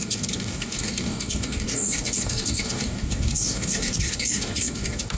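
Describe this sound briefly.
A crowd of hummingbirds at feeders: a steady chatter of many short, high, squeaky chirps and chips overlapping one another, over a low rumble.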